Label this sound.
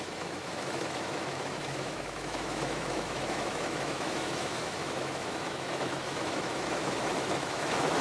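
rain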